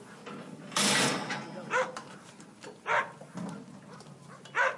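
Kelpie working sheep, giving a few short sharp barks, with a loud bang and rattle about a second in.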